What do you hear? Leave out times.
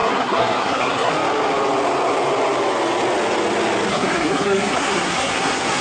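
A pack of racing motorcycles running at high revs past the grandstand, many engine notes overlapping in a loud, steady wall of sound, their pitches shifting as the bikes go by.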